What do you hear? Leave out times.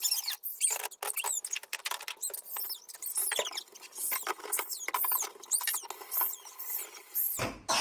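A sponge and a paper towel rubbing and scrubbing over a gas stovetop, making a quick run of short rubbing strokes and repeated small squeaks.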